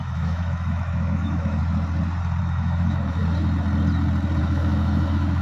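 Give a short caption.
Sonalika DI-50 RX tractor's diesel engine running steadily under load as it pulls a rotary tiller through the soil.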